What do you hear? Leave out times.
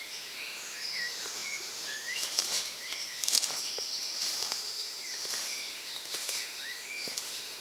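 Several woodland birds singing and calling, many short chirps and whistled phrases overlapping throughout.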